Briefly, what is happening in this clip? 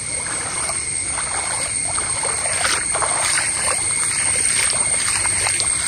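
Muddy floodwater splashing and trickling, with many irregular splashes, over a steady high-pitched hum.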